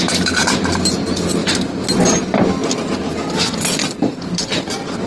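Small metal parts of an antique hurricane lantern clinking and clicking as they are handled, with a few sharper clicks.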